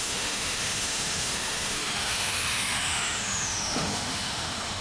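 Angle grinder fitted with a surface-conditioning disc running, then switched off about two seconds in; its whine falls steadily in pitch and fades as the disc spins down.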